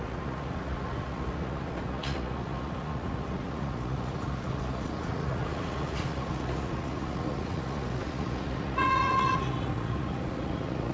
Tehran, Shahid Motahari St, No., Iran - Traffic